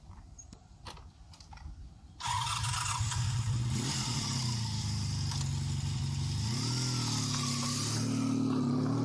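Honda VF750F Interceptor's V4 engine running at low level with a few clicks. About two seconds in, it jumps to a loud, steady engine note as the bike pulls away. The pitch dips and climbs again, gets louder near the end, then cuts off suddenly.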